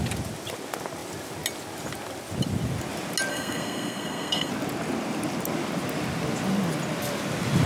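Knives and forks clinking against china plates in a few short, sharp clicks, the loudest about three and a half seconds in, over low gusts of wind on the microphone.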